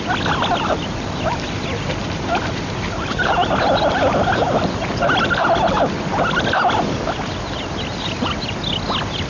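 Highland hyraxes giving short, squeaky chattering calls in three bouts around the middle, with fainter high twittering near the end.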